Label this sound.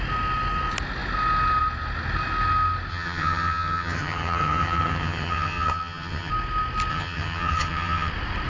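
reverse alarm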